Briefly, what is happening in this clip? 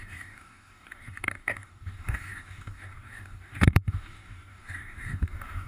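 Skis sliding and scraping over packed, rutted snow, picked up by a helmet-mounted GoPro, with several sharp knocks.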